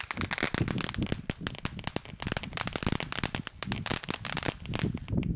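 Ground fountain firework spraying sparks with a rapid run of sharp crackling pops, which thins out and stops about four and a half seconds in.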